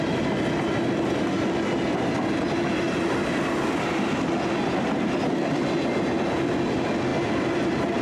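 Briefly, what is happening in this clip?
Freight train of gondola cars rolling past close by: a steady, loud rumble of steel wheels on rail with clickety-clack over the rail joints. A faint steady ringing tone rides over it.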